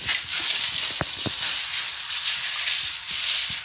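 Raw chicken pieces being worked by hand in a bowl of wet seasoning-and-milk marinade: soft wet squelching with scattered small clicks, the clearest about a second in.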